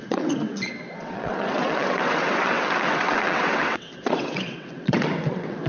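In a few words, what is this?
tennis ball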